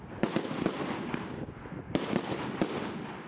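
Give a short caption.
Royal Fireworks Sky Palms 25-shot fireworks cake firing shot after shot.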